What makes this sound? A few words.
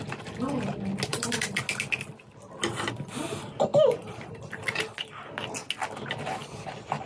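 panipuri shells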